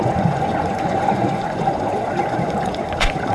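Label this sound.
scuba bubbles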